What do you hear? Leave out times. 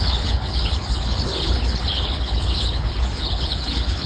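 Many small birds chirping continuously, with a few louder single chirps standing out.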